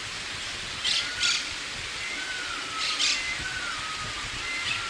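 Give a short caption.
Small birds calling over a steady rushing hiss.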